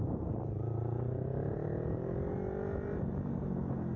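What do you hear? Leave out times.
Kawasaki Ninja 250R's parallel-twin engine.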